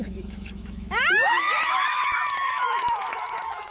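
A long, high-pitched scream of surprise, starting about a second in, rising sharply, then held and slowly sinking, with other voices crying out with it. Short sharp claps join in from about two seconds on.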